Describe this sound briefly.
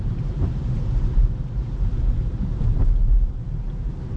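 Car driving.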